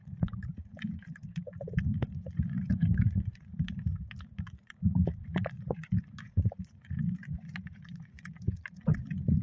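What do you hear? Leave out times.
Muffled water movement and bubbling in uneven low surges, scattered with sharp clicks and crackles, as heard by a camera under water while snorkeling.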